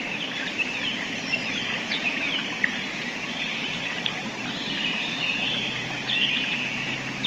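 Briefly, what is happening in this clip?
Forest songbirds singing together, a dense layer of short chirps and trills over a steady background hiss.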